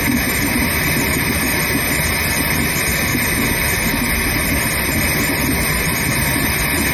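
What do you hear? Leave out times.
Steady hiss of a laser stent-cutting machine running as it cuts a cobalt-chromium L605 stent tube, even in level throughout.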